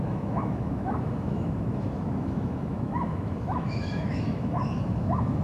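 Birds calling: a string of short rising chirps, with a brief higher twitter about midway through, over a steady low outdoor rumble.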